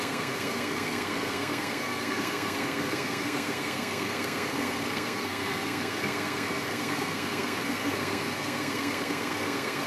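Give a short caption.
A steady mechanical hum, like a fan or small motor running.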